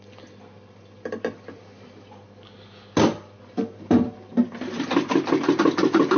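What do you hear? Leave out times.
Warm rinse water sloshing and rattling inside a plastic Lomo film developing tank as it is shaken in three bursts with short pauses, along with a few sharp knocks of the tank against the steel sink.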